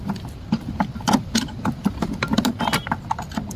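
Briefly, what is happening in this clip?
Small hard parts and tools clicking and clinking irregularly, a rapid uneven run of sharp clicks.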